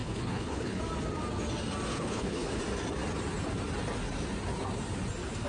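Subway train in the station: a steady, loud low rumble, with faint thin wheel squeals in the middle.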